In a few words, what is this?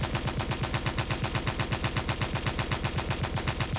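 machine gun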